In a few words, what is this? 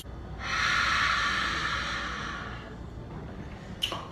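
breathing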